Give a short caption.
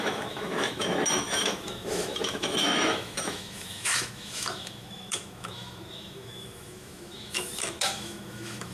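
Metal hand tools and scooter engine parts clinking and knocking at irregular intervals as the engine cover is unbolted and taken apart.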